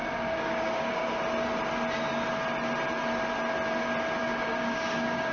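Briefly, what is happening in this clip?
Morton 830 PCB preheater running: a steady whir from its cooling fans.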